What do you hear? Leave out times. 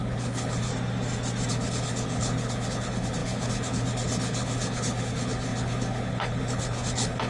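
Felt-tip marker scratching and rubbing over a carved wooden lure body as it is coloured yellow, over a steady low hum.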